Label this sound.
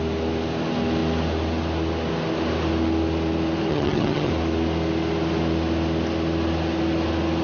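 airplane engine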